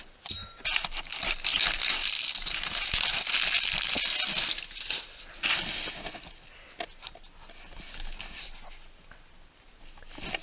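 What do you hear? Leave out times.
A plastic DVD case being handled and turned over in the hands.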